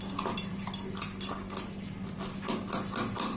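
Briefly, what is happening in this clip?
Wire whisk beating egg and chopped vegetables in a stainless steel tumbler, its wires clicking against the steel sides.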